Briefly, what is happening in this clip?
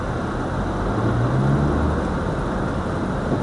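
Car engine and tyre noise heard from inside the car's cabin as it drives in town traffic.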